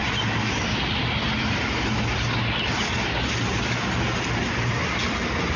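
Steady low hum of idling vehicle engines over a constant wash of traffic noise.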